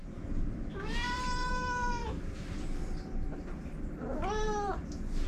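Domestic cat meowing twice: a long drawn-out meow about a second in, then a shorter one near the end.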